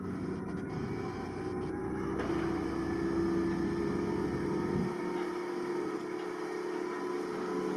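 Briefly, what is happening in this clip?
Small boat's outboard motor running steadily while it tows an oil fence, with wind rumbling on the microphone at times.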